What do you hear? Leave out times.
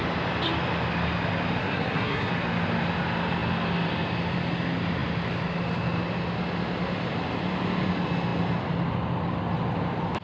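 A motor running steadily with a low hum under a wash of noise.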